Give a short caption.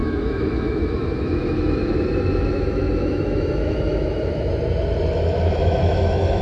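A steady low rumble that slowly rises in pitch.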